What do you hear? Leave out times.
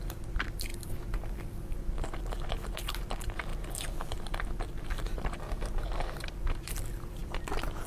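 Close-miked eating of soft dessert cakes: biting and chewing with many short mouth clicks, over a faint steady hum.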